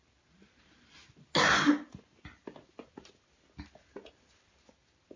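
One loud cough close to the phone's microphone, lasting about half a second, followed by a scatter of faint light taps and clicks.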